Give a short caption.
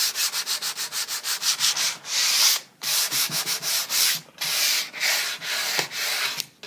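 Sandpaper rubbed by hand over a painted, stained and waxed wooden drawer, distressing the finish. It goes in runs of rapid back-and-forth scratchy strokes, broken by several short pauses.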